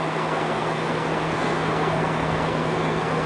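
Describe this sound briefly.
Diesel engine of a JR Kyushu Kiha 40-series railcar idling at a standstill, a loud, very steady drone with a constant low hum.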